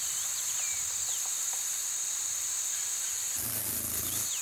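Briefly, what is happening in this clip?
Outdoor nature ambience: a steady high-pitched insect chorus with scattered short bird chirps.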